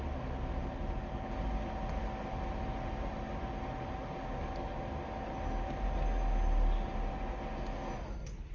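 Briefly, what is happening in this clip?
DAB E.sybox pump's motor running with a steady whine.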